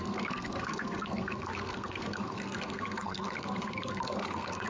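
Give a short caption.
Water gurgling and splashing in the wake behind a moving boat, over a steady motor hum.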